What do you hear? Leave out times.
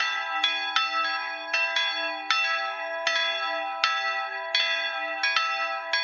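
Two bronze church bells, cast in 1913 by Schilling & Söhne of Apolda and tuned to e'' and g-sharp'', swinging and ringing together in full peal.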